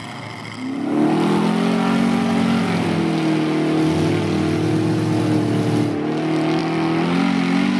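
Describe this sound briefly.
Mud-bog truck engine revving hard.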